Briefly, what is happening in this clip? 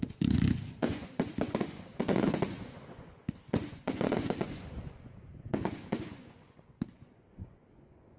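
Aerial fireworks going off in quick succession: sharp bangs, often several close together, each trailing off in a low rumble, with a couple of short lulls.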